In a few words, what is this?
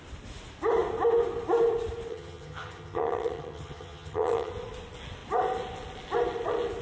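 dog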